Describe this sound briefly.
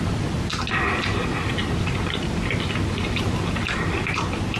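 Close-miked chewing of a mouthful of food: scattered wet mouth smacks and clicks.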